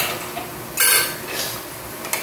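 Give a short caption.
Eating utensils and tableware clicking and clinking: scattered sharp taps.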